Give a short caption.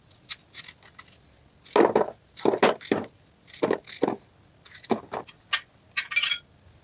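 Kitchen knife cutting courgette and aubergine by hand, a scatter of short cuts and clicks with pauses between them.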